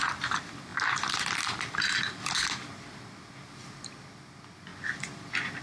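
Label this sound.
crunching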